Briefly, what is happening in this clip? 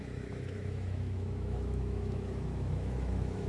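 A motor vehicle's engine running with a steady low hum, growing gradually louder.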